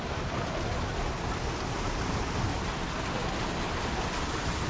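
Steady rushing noise of rain and muddy storm runoff pouring off the road into a grassy ditch, with a constant low rumble underneath.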